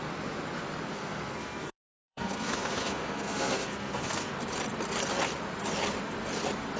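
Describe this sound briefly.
A lining rammer tamping refractory lining material into a furnace.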